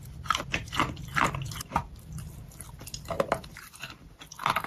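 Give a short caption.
Close-miked biting and chewing of a coated block of chalk.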